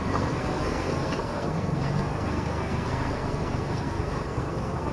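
Boat's outboard motor running steadily at trolling speed, a constant low hum with water and wind noise over it.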